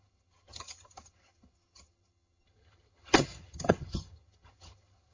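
An axe splitting firewood on a chopping stump. A few light wooden knocks come about a second in, then one hard chop about three and a half seconds in, with another knock half a second later.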